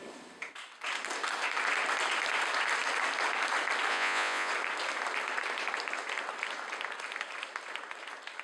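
Audience applauding, starting about a second in and slowly dying down toward the end.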